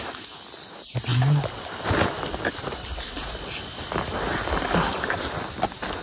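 Night forest ambience: insects, crickets among them, trilling steadily at a high pitch, with scattered short knocks of footsteps on the ground. A brief low hum of a man's voice comes about a second in.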